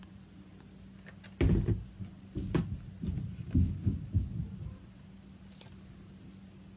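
Irregular clicks and knocks from a cordless hot glue gun being handled and set down while stiff cardstock cutouts are worked by hand, a few seconds of clatter in the middle. A faint steady low hum runs underneath.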